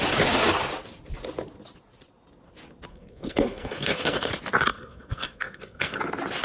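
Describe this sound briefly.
Printed plastic wrapper being torn and peeled off a Miniverse toy capsule ball in irregular bursts of tearing and crinkling.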